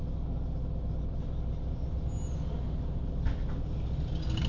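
Heuliez GX 127 city bus's diesel engine idling steadily while stationary. There is a sharp click about three and a half seconds in and a short hiss near the end.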